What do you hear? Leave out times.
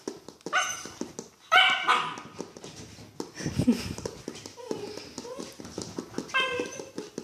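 Rottweiler puppy barking and yipping in short, high-pitched bursts while playing.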